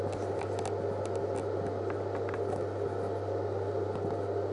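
Steady low electrical hum under a background hiss, with a few faint scattered clicks.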